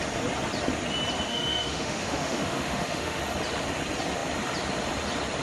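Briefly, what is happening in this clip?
Steady rushing noise of a flowing forest stream.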